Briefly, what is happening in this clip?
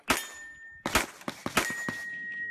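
Pistol shots fired in a quick, uneven string, about a dozen in all.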